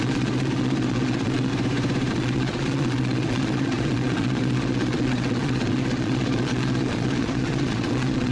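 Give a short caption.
2007 Polaris Outlaw 525's KTM-built single-cylinder four-stroke engine idling steadily, running on a newly fitted ignition coil and spark plug.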